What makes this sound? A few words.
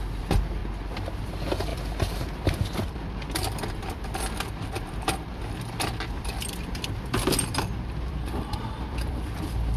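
paper box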